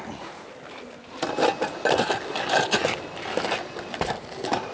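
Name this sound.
nail gun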